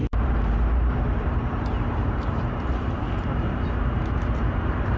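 Steady outdoor background of low rumble and hiss, with faint scattered crackles from the glowing coals under a cast iron Dutch oven. The sound cuts out for an instant just after the start.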